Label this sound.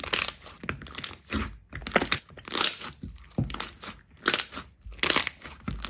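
slime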